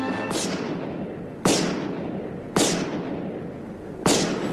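Four shots from a .44 Magnum revolver, about a second apart, each ending in a long, fading echo.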